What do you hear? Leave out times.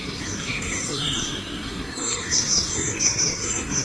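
Wild songbirds singing.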